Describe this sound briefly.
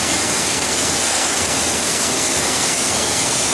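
A 27.5-ton Trumpf TC500R CNC turret punch press punching sheet metal, its strokes running together into a loud, continuous mechanical clatter. Brief bursts of hiss come a few times.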